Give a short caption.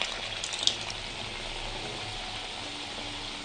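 Chickpea-dal pitha dumplings deep-frying in hot oil in a wok.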